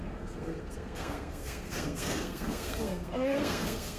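Indistinct, quiet talking with a steady low hum underneath; the clearest voice comes near the end.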